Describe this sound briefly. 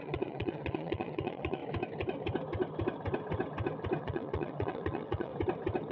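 Old 8 hp Lister-type single-cylinder diesel engine running steadily while driving a belt-driven water pump, with a fast, even beat of firing strokes.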